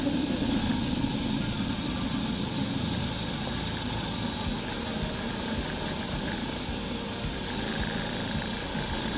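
Electric drain-cleaning machine starting up and running steadily, a constant motor noise with a thin high whine over a dense hiss.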